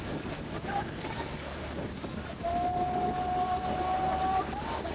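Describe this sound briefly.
A paddling crew on a Khmer long racing boat shouting and calling in short bursts over a steady low drone and wind on the microphone.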